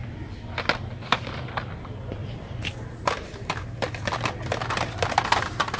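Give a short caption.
Hot Wheels blister-pack cards clicking and clacking against each other as they are flipped through one by one on a metal peg hook: irregular quick taps, over a steady low hum.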